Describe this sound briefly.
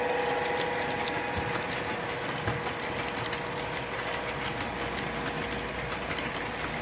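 OO gauge model class 92 locomotive hauling a container train.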